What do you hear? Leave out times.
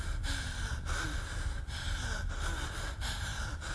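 A man panting hard.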